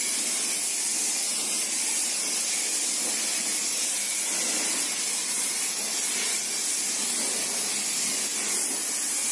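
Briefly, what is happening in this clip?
Pressure-washer lance spraying a high-pressure jet of water onto a car's doors and bodywork, rinsing off foam: a steady hiss of water and spray.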